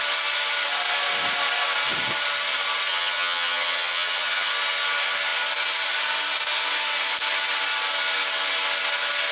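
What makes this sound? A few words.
fan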